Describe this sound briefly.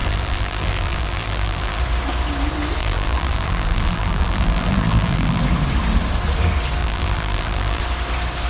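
Paintbrush scrubbing paint onto a rough stucco wall, a steady scratchy swishing, over a low steady hum.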